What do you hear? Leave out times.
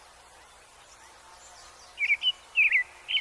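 Birdsong.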